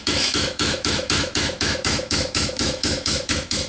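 Small hammer tapping a pin punch, about four strikes a second in an even run, driving a tight pin out of the polymer frame of a Tokyo Marui M&P airsoft pistol.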